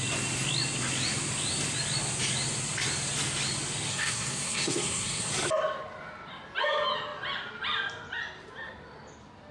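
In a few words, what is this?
dog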